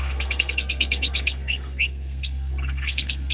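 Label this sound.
bird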